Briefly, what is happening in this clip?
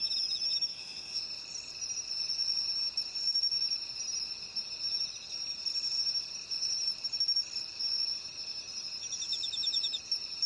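Field insects chorusing.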